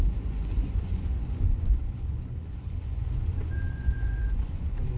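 Steady low rumble of a car's road and engine noise heard from inside the cabin, moving slowly on a wet, rainy road. One short high-pitched beep sounds about four seconds in.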